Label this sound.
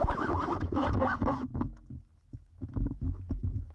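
speargun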